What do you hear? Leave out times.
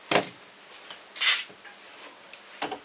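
Screwdriver working screws out of the plastic underside of a Vorwerk VR100 robot vacuum, with irregular clicks, knocks and rubbing of plastic parts being handled.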